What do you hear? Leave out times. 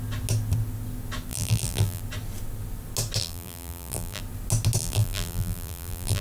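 Pockettype miniature keyboard's microswitches clicking as keys are pressed one at a time, slowly and unevenly, with short pauses between the sharp clicks.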